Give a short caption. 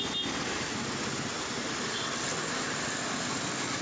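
Busy city street traffic heard from a moving bus: a steady engine and road noise.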